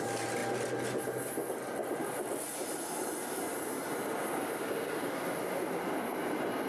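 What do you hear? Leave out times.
NJ Transit passenger train hauled by an ALP-46A electric locomotive rolling into the station, its coaches clattering over the rails.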